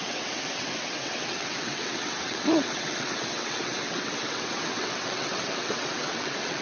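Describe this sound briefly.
Steady rushing of stream water spilling in small cascades over granite rock.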